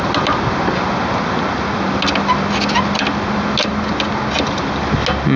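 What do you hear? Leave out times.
Hand wrench working loose the bolt on a fuel pressure regulator: scattered, irregular metallic clicks and clinks of the tool on the fitting.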